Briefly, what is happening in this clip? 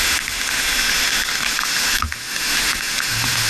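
Small waterfall pouring into a river pool, a steady rush of falling water, with irregular sharp clicks and splashes from a kayak paddle working close by.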